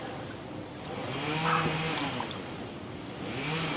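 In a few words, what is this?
dog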